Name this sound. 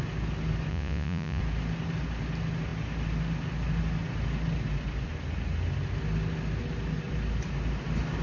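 excavator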